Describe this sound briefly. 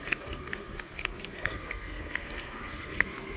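Scattered short, high-pitched chirps at irregular intervals, calls of small wildlife around a flooded paddy field, over a low rumble.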